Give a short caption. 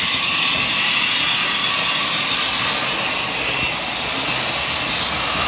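H0-scale model Talgo train running along the layout track: a steady, continuous rolling noise of the small wheels on the rails and the locomotive's electric motor.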